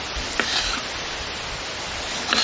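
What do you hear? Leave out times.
Kitchen knife slicing tomatoes on a wooden cutting board.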